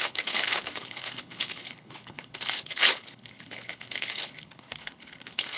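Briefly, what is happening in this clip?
Trading-card packs from 2023 Prizm NFL Mega boxes being torn open by hand, their wrappers crinkling and ripping in a steady run of short rustles and rips.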